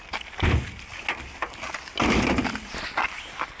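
Knocks and thumps on an old Peugeot car's metal bodywork as its doors are pushed shut and the body is handled: one dull thump about half a second in, a longer knock with a rattle just after two seconds, and small clicks between.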